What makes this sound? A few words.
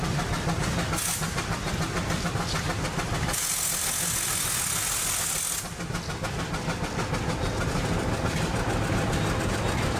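engine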